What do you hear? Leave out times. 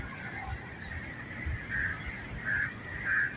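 Short, harsh animal calls.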